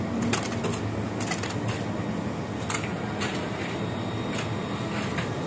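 Irregular light clicks and taps of steel kitchen tongs against a metal bowl and styrofoam food boxes as fried chicken pieces are served out, over a steady low hum.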